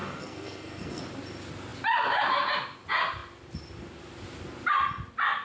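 Young dogs barking and yipping in rough play: a long high yelp about two seconds in, a short bark just after, and two more sharp barks near the end.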